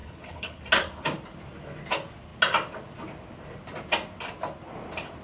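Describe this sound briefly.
Irregular clicks, taps and rattles of hand tools and internal parts of a Lavazza Espresso Point EP 2100 capsule coffee machine being dismantled by hand.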